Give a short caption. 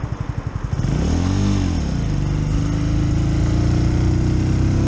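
Keeway Superlight 125 motorcycle's single-cylinder engine under way.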